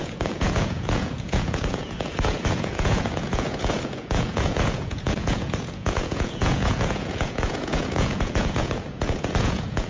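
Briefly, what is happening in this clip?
Mascletà firecrackers going off in a dense, unbroken barrage of rapid bangs, like a continuous machine-gun rattle, very loud throughout.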